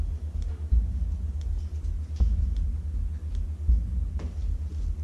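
Slow footsteps on a debris-strewn floor, a knock about every second and a half, over a steady low rumble on the camera microphone.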